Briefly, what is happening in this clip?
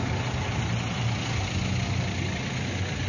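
Steady city street noise: a low rumble of traffic with a hiss of wind and rain over it, heard on the move.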